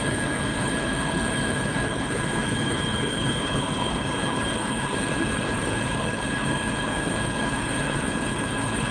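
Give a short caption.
Helicopter in flight, heard from inside its cabin: the engine and rotors make a steady, unchanging noise with several constant high whining tones over it.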